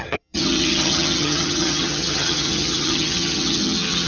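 Steady hum of a kitchen range hood exhaust fan, two low droning tones over an even hiss, starting abruptly after a short dropout about half a second in.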